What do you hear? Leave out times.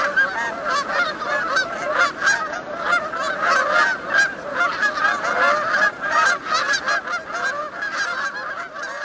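Canada geese honking.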